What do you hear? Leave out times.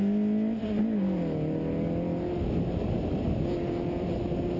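A car's engine being driven hard on a track, its note dropping and climbing again as the driver comes off the throttle and accelerates.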